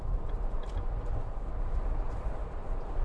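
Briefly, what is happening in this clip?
Steady road and engine noise inside a motorhome cab cruising at motorway speed: a constant deep rumble with tyre and wind hiss over it.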